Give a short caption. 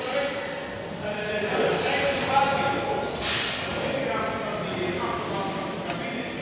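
Indistinct voices of several people talking in a large indoor hall, none of them close or clear.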